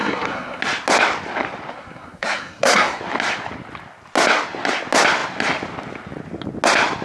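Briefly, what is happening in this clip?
Raccoon Fireworks 'Dreams from Heaven' 25-shot, 200 g consumer cake firing.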